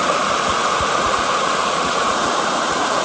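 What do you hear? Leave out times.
Shallow creek water rushing over a rocky riffle, a steady even rush.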